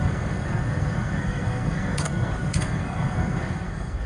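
Steady low hum of casino room noise, with two sharp clicks about half a second apart a little past halfway, the first the louder: buttons being pressed on a video poker machine.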